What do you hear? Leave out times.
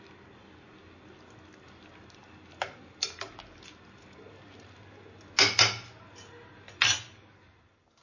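A metal utensil clinking and scraping against the inside of a stainless-steel pressure cooker pot while soft cooked chickpeas, onions and tomatoes are mixed. The clinks are scattered and irregular.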